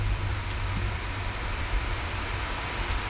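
Steady whirring hiss with a low hum, the sound of computer fans running while the GPU path-traces a Cycles render.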